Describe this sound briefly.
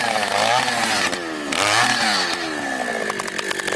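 Oshima 2PS earth auger's 54 cc two-stroke engine running at full throttle as a 150 mm auger bit bores into hard, stony ground.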